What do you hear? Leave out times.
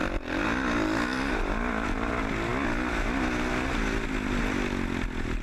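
Motocross bike engine revving up and falling back over and over.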